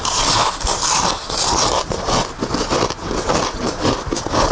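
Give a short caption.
Bites into soft, powdery freezer frost, crunching in quick crackly runs one mouthful after another.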